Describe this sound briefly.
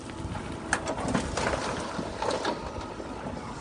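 Mahindra backhoe loader's diesel engine running under load as the backhoe bucket empties soil and gravel into a tipper truck's bed and swings back to the trench.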